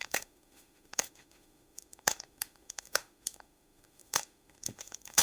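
Foil wrapper of a hockey trading card pack crinkling and tearing as it is opened by hand, in irregular short, sharp crackles.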